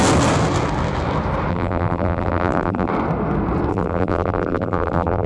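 Fighter jet flying overhead: loud jet noise at first, whose high hiss fades after about a second, leaving a steady low rumble as the jet moves away.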